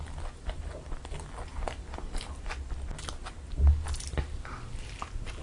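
Close-miked chewing and biting of puri with egg masala eaten by hand, with many short clicking mouth sounds. A heavy low thump about three and a half seconds in is the loudest sound.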